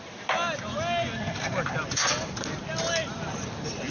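Distant voices of players and spectators calling out across a soccer field, with a few sharp knocks, the loudest about two seconds in.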